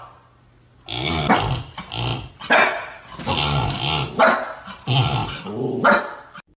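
Husky barking and vocalizing in a string of short bursts, with about four sharper, louder barks among them.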